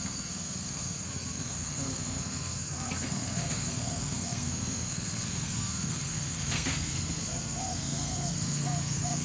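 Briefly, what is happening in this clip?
Steady high-pitched buzzing of an insect chorus, with faint low pitched sounds coming and going in short bursts underneath.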